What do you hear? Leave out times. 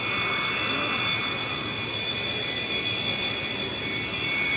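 Beriev Be-200's two D-436TP turbofan engines whining as the amphibian rolls along the runway after landing.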